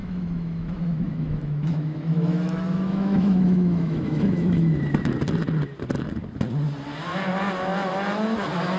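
Rally car engine at full stage speed, its note rising and falling through the gears, with several sharp cracks around the middle as the car passes. Near the end the engine note rises again, then the sound cuts off abruptly to a quieter background.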